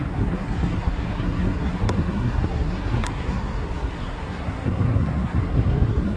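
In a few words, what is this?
wind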